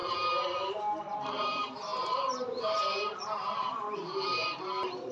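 Men's voices reciting together at a distance, in short phrases that repeat about once a second.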